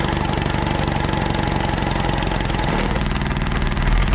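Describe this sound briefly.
The small gasoline pony engine of a 1956 Caterpillar D6 9U dozer running steadily while it turns over the main diesel.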